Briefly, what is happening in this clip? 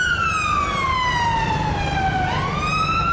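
Wail siren of a London Ambulance Service Volvo XC70 joint response car.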